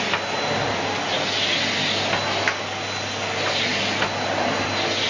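Numatic Henry Blue canister vacuum cleaner running steadily while sucking up spilled oatmeal through its wand and hose, with a few sharp ticks along the way.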